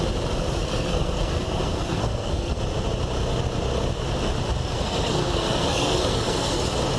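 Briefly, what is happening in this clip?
Go-kart engine running at racing speed through the corners, heard from a helmet camera as a steady loud rumble, its pitch rising and falling a little with the throttle.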